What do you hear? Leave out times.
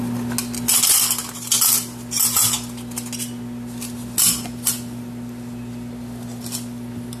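A screwdriver works the screws out of an old alarm clock's metal case, giving scattered light metal clicks.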